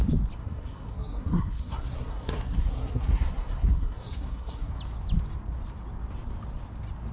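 Small birds chirping in short, high, falling notes, several in quick runs about halfway through, over a steady low rumble of wind on the microphone.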